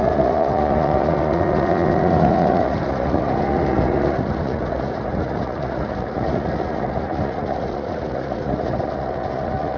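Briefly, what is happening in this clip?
Motor scooter engine heard from the rider's own machine.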